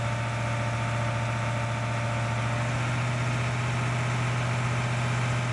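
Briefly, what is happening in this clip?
Caterpillar 3208 V8 diesel engine running steadily to drive the digger derrick's hydraulics while the boom telescopes in, with steady higher tones over the engine's drone.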